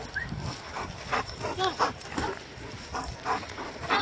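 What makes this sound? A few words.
dog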